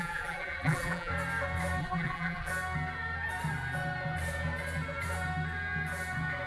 Sec., Xiyuan Rd., Wanhua Dist., Taipei City - Traditional temple festivals
Taipei City, Taiwan, 4 December